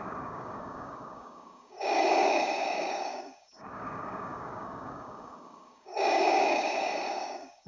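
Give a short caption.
Darth Vader's mechanical respirator breathing.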